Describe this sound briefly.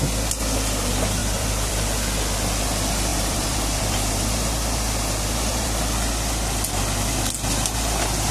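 Muddy stream water rushing steadily through a fresh breach in a beaver dam, with an excavator's engine running low underneath. A few short sharp clicks and cracks stand out here and there.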